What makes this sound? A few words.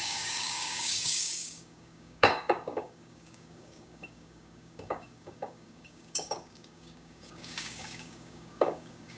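faucet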